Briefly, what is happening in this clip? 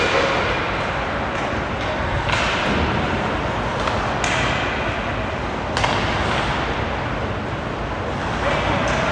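Ice hockey play in a large, echoing arena: sticks and puck clacking and thudding against the ice and boards in scattered sharp hits, with players' and coaches' shouts.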